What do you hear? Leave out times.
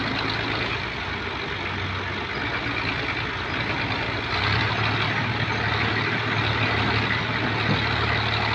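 Fiat 480 Special tractor's diesel engine running under load as it tries to drive its rear wheels out of deep mud.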